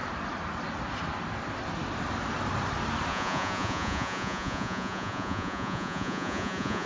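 Steady road traffic noise from cars passing on the road and overpass.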